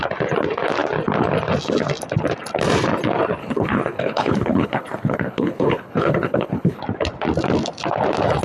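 Fireworks and firecrackers going off all over, a dense, irregular crackle of bangs several a second, with louder cracks about two and a half seconds in and near the end.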